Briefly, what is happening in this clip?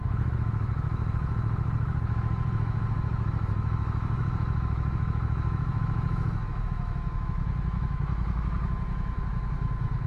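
Triumph Speed Twin's parallel-twin engine running at low speed, a steady low rumble heard from the saddle as the motorcycle rolls through slow traffic.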